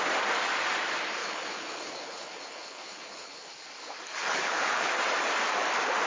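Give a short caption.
Small Mediterranean waves breaking and washing up a beach of sand and pebbles, the sea rolling over the pebbles.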